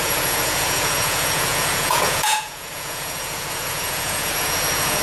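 Steady kitchen background noise at a gas stove, with two sharp clicks a little over one and a half seconds in. After the clicks the noise drops away and slowly builds back.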